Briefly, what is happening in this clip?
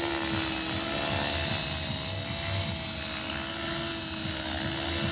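Radio-controlled model helicopter in flight, a steady high whine of motor and rotor over a lower drone, wavering slightly in pitch as it hovers low.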